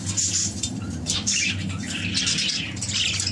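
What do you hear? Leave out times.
Budgerigars chirping and chattering without a break, a dense stream of short high calls.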